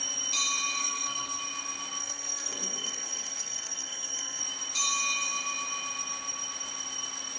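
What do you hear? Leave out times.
Altar bells rung at the elevation during the consecration of a Catholic Mass.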